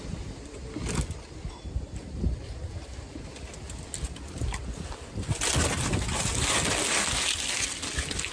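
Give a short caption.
A man chewing a mouthful of burger, with low wind rumble on the microphone.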